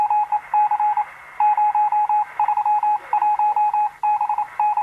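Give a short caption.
Morse code: a single high beep keyed on and off in quick short and longer pulses, over a steady hiss of radio static.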